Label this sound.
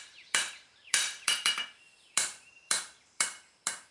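forge hammering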